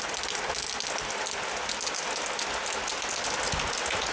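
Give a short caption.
Pouring rain.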